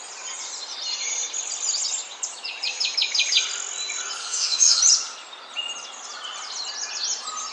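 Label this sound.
bird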